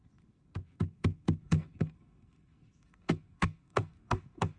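A knife knocking against a slipper lobster's shell and the wooden table as the lobster is cut for cleaning. There are two runs of about six sharp knocks each, roughly three or four a second, with a pause of just over a second between them.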